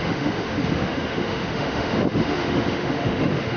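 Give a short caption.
Grain hopper wagons of a freight train rolling past: a steady rumble of wheels on rail.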